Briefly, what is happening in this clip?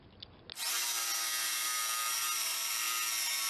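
Jigsaw cutting plywood along a scribed contour line, running steadily with a whine whose pitch wavers as the blade loads and eases.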